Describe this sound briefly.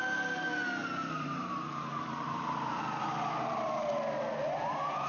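Emergency-vehicle sirens of a responding fire engine and rescue ambulance wailing.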